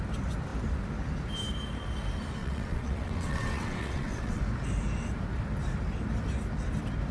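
Steady low rumble of a car's engine and tyres on the road, heard from inside the moving car's cabin. Two faint, brief high tones come through, about one and a half seconds in and about three and a half seconds in.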